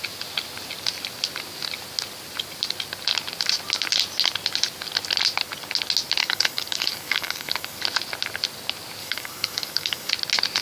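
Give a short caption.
Domestic cat eating wet cat food in gravy.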